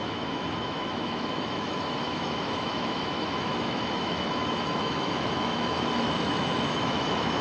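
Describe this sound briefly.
E2 series Shinkansen train approaching the platform to stop, its running noise growing steadily louder throughout.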